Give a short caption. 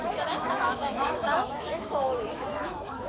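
Chatter of many people talking at once around a busy cooking area, overlapping voices with no single speaker standing out.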